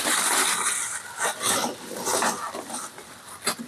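Plastic bubble wrap crinkling and rustling as it is pulled back by hand. It is loudest in the first second or so, then trails off into a few light crackles.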